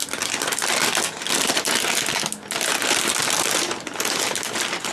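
Clear plastic bag crinkling in several bursts as grey plastic model-kit sprues are handled and sorted inside it.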